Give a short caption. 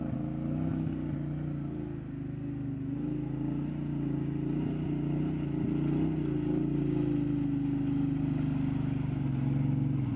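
Kawasaki Brute Force 750 ATV's V-twin engine with a Muzzy exhaust running steadily.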